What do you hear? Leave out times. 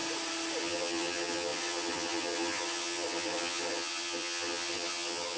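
CNC milling machine spindle running at a steady speed, a constant whine over the noise of a small end mill engraving lettering into aluminium.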